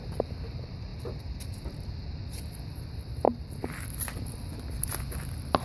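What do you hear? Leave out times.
Puppies' small paws and claws pattering on concrete and dry leaves.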